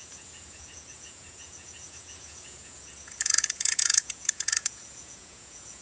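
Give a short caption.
Steady high-pitched buzz of crickets and other insects.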